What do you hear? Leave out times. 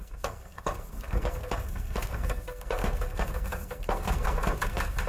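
Chalk writing on a blackboard: a rapid, irregular run of taps and scratches as words are written out.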